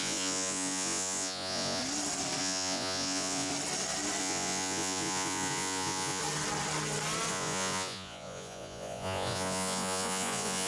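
Line trimmer running at full throttle, its spinning line cutting long grass along a footpath edge, with a wavering motor pitch; the revs drop off about seven and a half seconds in and pick back up a couple of seconds later.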